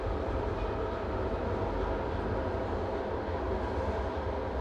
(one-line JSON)
{"title": "R. Ipanema - Mooca, São Paulo - SP, 03164-200, Brasil - CAPTAÇÃO APS UAM 2019 - INTERNA/EXTERNA", "date": "2019-05-01 15:00:00", "description": "Captação de áudio interna para cena. Trabalho APS - Disciplina Captação e edição de áudio 2019/1", "latitude": "-23.55", "longitude": "-46.61", "altitude": "740", "timezone": "America/Sao_Paulo"}